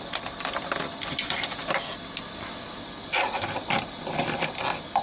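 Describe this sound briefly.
Scattered clicks and knocks of tools and a circuit board being handled while old capacitors are changed, over a steady faint hiss.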